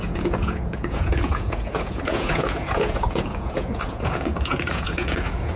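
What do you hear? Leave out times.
Dogs chewing and crunching small treats close up: irregular crunches and clicks.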